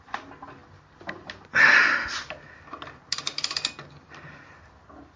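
Socket ratchet clicking in a fast run as a nut that has just been broken loose is backed off. A loud scraping clatter of metal tools comes about two seconds in, with a few separate clicks around it.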